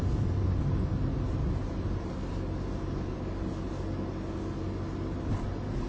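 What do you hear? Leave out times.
Car engine and road rumble heard inside the cabin while driving, the engine pitch rising and falling with speed.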